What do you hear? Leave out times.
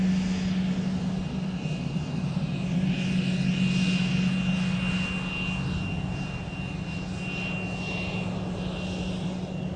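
Embraer ERJ-145 regional jet taxiing past with its two Rolls-Royce AE 3007 turbofans at taxi power.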